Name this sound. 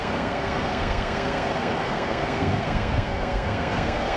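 vehicle engine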